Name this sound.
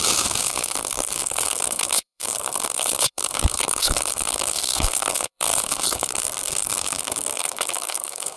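static noise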